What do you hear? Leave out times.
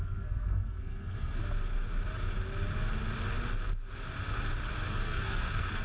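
A car engine running hard through a slalom course, its revs rising and falling again and again as the driver works through the gears and turns. It is buried under heavy wind rumble on the microphone.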